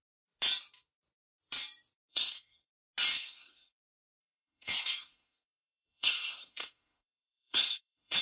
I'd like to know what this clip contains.
The sound of swords clashing
Action, Air, Battle, Sword, Weapon